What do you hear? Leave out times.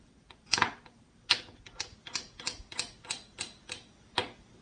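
Wooden toy knife and wooden toy pear clicking and knocking against a wooden cutting board as the pear is cut in two: scattered sharp taps.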